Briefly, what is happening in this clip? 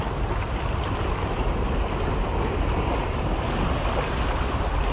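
Small waves washing and breaking over shoreline rocks, swelling and ebbing, with wind buffeting the microphone.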